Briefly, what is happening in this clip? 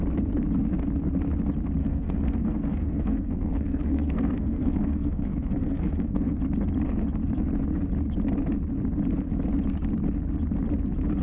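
Mountain bike descending a rough trail at speed: wind rumbles steadily on the microphone, with the frequent small rattles and knocks of the bike over the ground.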